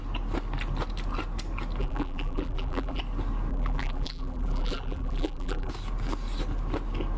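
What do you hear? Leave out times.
Close-miked eating sounds: chewing and crunching of chili-oil-coated shrimp with fried peanuts, a dense run of crackly clicks, with food squished and scraped on the plate by a gloved hand.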